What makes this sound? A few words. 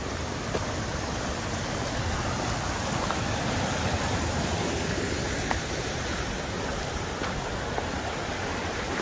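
stream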